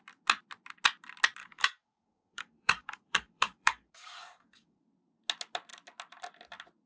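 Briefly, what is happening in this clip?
Small magnetic metal balls clicking and snapping against each other as they are handled and pressed into rows.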